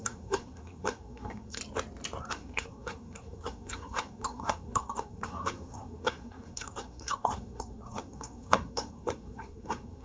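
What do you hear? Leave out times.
Chewing and biting of braised kimchi (kimchi jijim) wrapped around rice.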